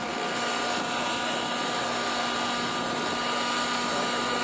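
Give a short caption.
Thunder Tiger Raptor 90 radio-controlled helicopter in aerobatic flight, its glow-fuel two-stroke engine running at a high, steady pitch.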